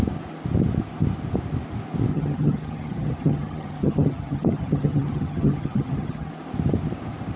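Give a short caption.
Moving air buffeting the microphone: an uneven, fluttering low rumble with no steady rhythm, typical of a fan's air stream hitting a phone microphone.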